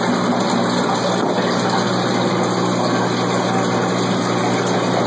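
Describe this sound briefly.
Saltwater stock-tank aquarium's circulation running: a steady rush of water pouring in from the return line over a low pump hum.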